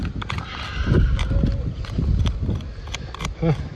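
Metal screwdriver tip picking and scraping at shale rock, an irregular run of clicks and scrapes.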